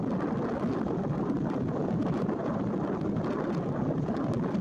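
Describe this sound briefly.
Loud, steady rushing noise of wind and surf, with wind buffeting the microphone.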